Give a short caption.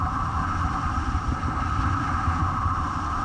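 Snowboard running fast over packed snow with wind rushing over a GoPro's microphone: a loud, steady rush and rumble.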